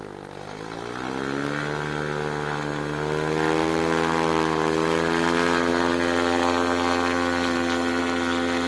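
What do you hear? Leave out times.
A Lake amphibian's pylon-mounted pusher engine and propeller, heard from the cockpit.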